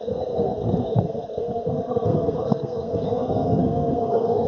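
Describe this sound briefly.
Steady humming drone of a dense honeybee colony buzzing over its exposed comb.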